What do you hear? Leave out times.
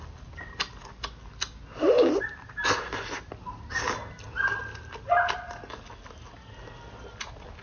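Close-up chewing and mouth sounds of someone eating boiled octopus: wet clicks and smacks.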